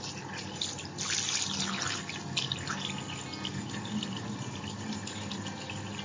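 Water running steadily from a bathroom sink tap onto a kitten being washed under the stream, with a louder splash about one and a half seconds in.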